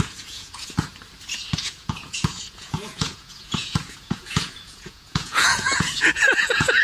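A basketball being dribbled on a hard court, bouncing steadily about two to three times a second. About five seconds in, a man lets out a loud, drawn-out shout that runs to the end.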